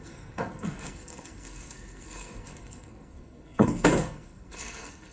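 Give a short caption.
Knocks and clatter of office-chair parts, the padded seat and hard plastic armrests, being handled and set down on a marble floor.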